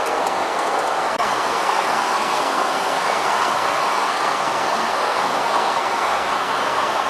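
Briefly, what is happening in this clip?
Gauge 1 model train rolling along the track: a steady rolling rush of metal wheels on rails.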